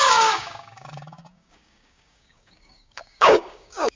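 Asian elephant trumpeting: a loud call that falls in pitch over the first half-second, then a short, sharp call that drops in pitch about three and a half seconds in.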